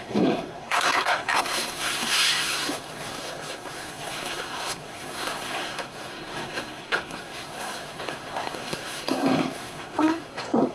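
Cloth and hands working over a wooden sewing machine table: a sharp knock about a second in, a brief rustle of cloth after it, then a few soft knocks near the end before the sound cuts off.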